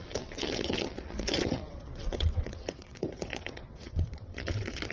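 Footsteps crunching and crackling over burnt debris (flakes of charred chipboard, ash and scrap), an irregular crunch about every two-thirds of a second.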